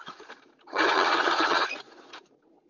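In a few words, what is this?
sewing machine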